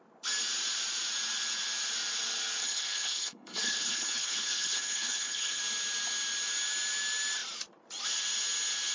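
Electric drill in a portable drill guide running at a steady speed in three bursts of about three to four seconds each, with short pauses between them. It is drilling bolt holes for a linear rail.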